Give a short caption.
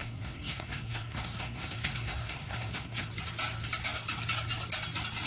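Metal wire whisk beating a thin liquid mixture, with sugar just added, in a glass bowl.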